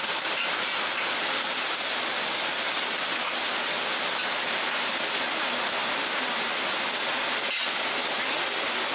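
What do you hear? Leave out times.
Taiwanese oyster omelettes sizzling steadily in oil on a flat-top griddle, with light scrapes and taps of metal spatulas against the plate.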